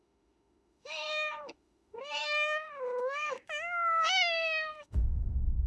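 A domestic cat meowing three times, long drawn-out meows, the second and third longer and wavering in pitch. About five seconds in, a sudden deep thud with a low rumble, the loudest sound.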